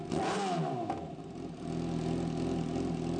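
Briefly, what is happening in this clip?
2014 Kawasaki ZX-6R's inline-four engine idling through a Lextek VP6 aftermarket silencer, blipped several times.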